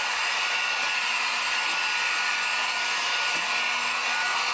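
A Harbor Freight electric heat gun running steadily: a constant rush of air from its fan with a thin, steady whine.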